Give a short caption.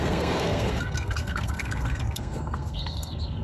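Engine oil dripping and trickling as the old spin-on oil filter is unscrewed by hand and pulled off.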